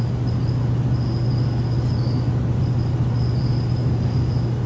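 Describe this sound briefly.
Steady low mechanical hum with a faint high-pitched whine above it.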